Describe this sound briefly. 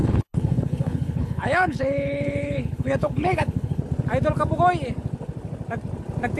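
A motorized outrigger boat's (bangka's) engine running steadily at speed, a fast even pulsing.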